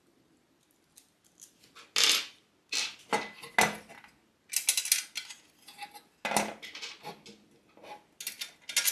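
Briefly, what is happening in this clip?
Metal parts being handled during assembly of a steel jigsaw table plate: irregular clinks, taps and clatters as small fittings and the parallel guide are picked up, knocked against the galvanized steel plate and set down on a wooden table.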